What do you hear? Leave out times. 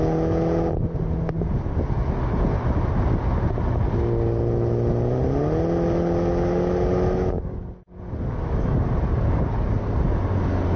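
Mini Countryman John Cooper Works' turbocharged four-cylinder exhaust, heard right at the tailpipe while driving, accelerating up through the gears. The pitch rises in each gear and drops at each upshift.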